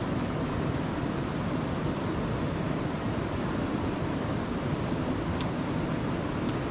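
Steady rushing of river water. A few faint clicks come near the end.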